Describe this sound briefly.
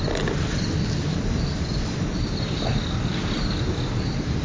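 Crickets chirping faintly in a steady, pulsing pattern over a low background rumble.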